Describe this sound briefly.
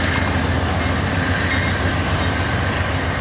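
Union Pacific GE C41-8W diesel locomotive's 16-cylinder engine running with a steady low drone as it pulls a freight train away, over the hiss of autorack cars rolling on the rails.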